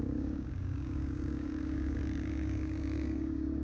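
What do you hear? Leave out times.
Single-cylinder four-stroke engine of a 2004 Yamaha Bear Tracker ATV with an FMF aftermarket exhaust, running steadily under throttle while riding.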